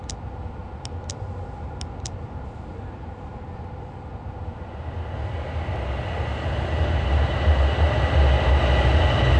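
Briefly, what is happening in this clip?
Toronto subway train (TTC Line 1) pulling into an underground station.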